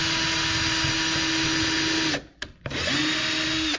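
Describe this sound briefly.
Cordless drill boring a pilot hole into a wooden board.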